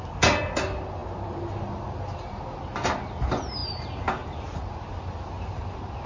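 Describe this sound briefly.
Sheet-metal grill cart panels clanking and knocking as they are fitted together by hand. About half a dozen sharp metallic knocks are spread through the stretch.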